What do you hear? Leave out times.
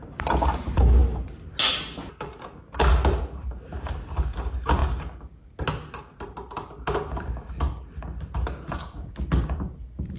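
Hand tools working on an electrical outlet: irregular clicks and knocks of wire strippers and a screwdriver against a receptacle and its plastic wall box.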